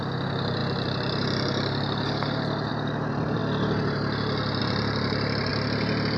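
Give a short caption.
Massey Ferguson tractor's diesel engine running steadily under load as the tractor pulls a tillage implement through a ploughed field, heard close up from the driver's seat.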